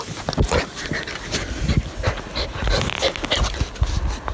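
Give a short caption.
German Shepherd puppy panting close to the phone, with irregular knocks and rustles as it bumps against it.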